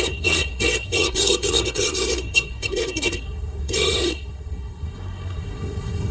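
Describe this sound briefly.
Street traffic.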